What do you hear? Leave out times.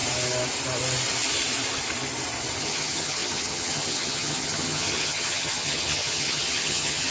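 Ground beef sizzling in a hot frying pan as it browns, a steady hiss.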